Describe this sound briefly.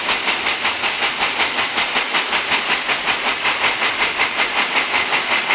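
Multi-needle quilting machine running at a steady speed, its sewing head and needle bars making a rapid, even, hissing clatter.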